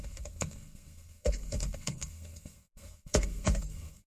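Computer keyboard typing: a run of quick, irregularly spaced keystroke clicks as a line of code is entered.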